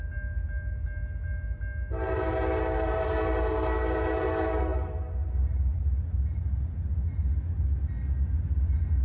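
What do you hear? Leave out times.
Freight train's diesel locomotive air horn sounding the grade-crossing signal: two long blasts, a short one and a final long blast, each a chord of several tones.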